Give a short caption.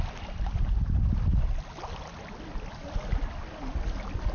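Small waves lapping and washing over a pebble shore, with wind buffeting the microphone in gusts.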